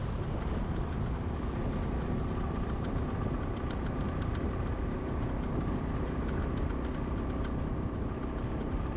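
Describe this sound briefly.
Road traffic noise heard while travelling along a paved road.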